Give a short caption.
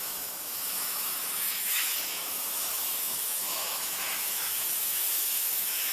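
Pressure washer jet spraying water against a plastic lawn chair: a steady, thin, high hiss with small swells as the spray moves over the surface.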